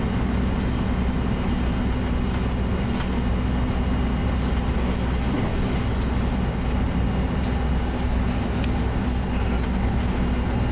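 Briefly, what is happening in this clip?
Commuter train cabin noise while the train is running: steady rumble of wheels and running gear with a constant low hum.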